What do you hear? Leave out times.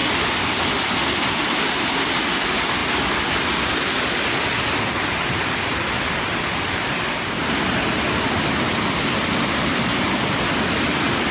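Alamere Falls' creek water rushing and pouring over the rock ledges at the top of the falls, a steady loud rush heard close up.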